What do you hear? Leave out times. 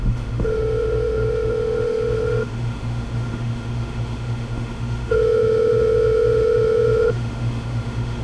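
Telephone ringback tone heard through a phone handset.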